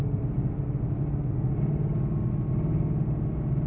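Car engine running in first gear under light, rising and easing throttle, with a rubbing, clicking noise that follows engine rpm. The owner likens it to a fan rubbing or hitting something.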